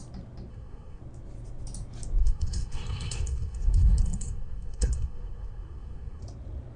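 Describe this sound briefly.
Computer keyboard typing: irregular runs of quick key clicks with short pauses between them.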